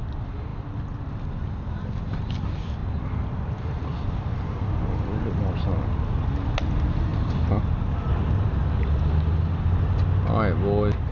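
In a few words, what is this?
engine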